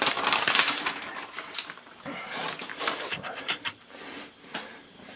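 Seasoning shaker rattling as salt is shaken over the food, then soft rustles and light taps of hands pressing the filling into a cast iron pan.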